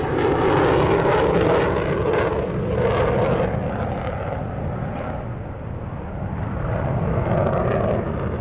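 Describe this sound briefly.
Saab 37 Viggen jet flying past, its Volvo RM8 afterburning turbofan giving a dense jet noise.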